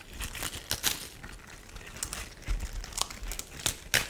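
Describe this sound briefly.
A Samoyed biting and chewing raw pak choi close to the microphone: a run of irregular, crisp crunches as the stalks and leaves break.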